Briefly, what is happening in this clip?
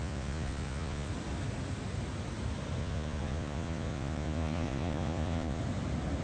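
Steady, loud rush of muddy floodwater pouring across a road, a constant noise with no rhythm.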